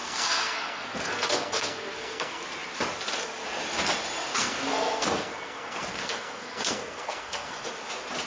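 Footsteps and irregular knocks and clicks on the wooden floor and fittings inside a vintage wooden tram car.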